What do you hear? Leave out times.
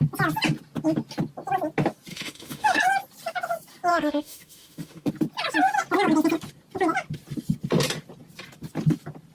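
A person's voice in short, broken phrases, with many pauses.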